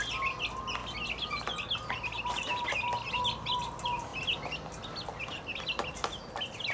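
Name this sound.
chickens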